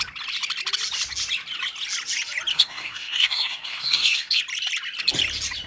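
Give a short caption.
A colony of budgerigars calling all at once: a continuous, dense chatter of quick high-pitched calls overlapping without a pause.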